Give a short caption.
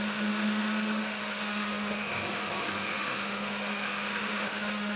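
Electric hand mixer running steadily at speed, its beaters creaming butter for buttercream, with a constant motor hum.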